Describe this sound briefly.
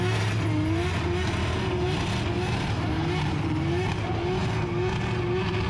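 Drift cars' high-power engines revving hard in a tandem drift, the pitch swinging up and down again and again as the drivers work the throttle through the slide. Tyres squeal and skid underneath.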